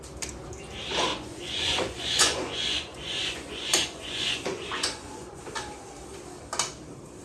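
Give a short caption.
A metal kadai (wok) being washed by hand with tap water: water splashing and scrubbing, with sharp metal knocks and clinks against steel bowls.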